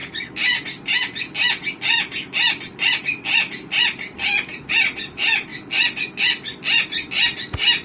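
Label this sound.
parrot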